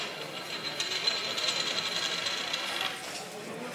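Fizzing hiss of carbonation from a freshly opened glass beer bottle, dying away about three seconds in.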